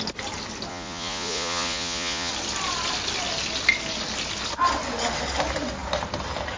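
Garlic frying in olive oil in a pan: a steady sizzle, with faint voices behind it. The sound breaks off and resumes abruptly a couple of times.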